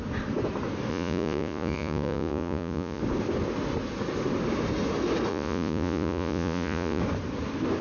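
Steady rumble and rush of a double-stack container train's cars rolling past on the rails, mixed with wind buffeting the microphone.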